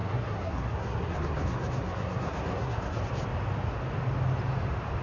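Paintbrush bristles rubbing paint onto a wooden board in a quick run of short scratchy strokes from about half a second in until past the middle, over a steady low hum.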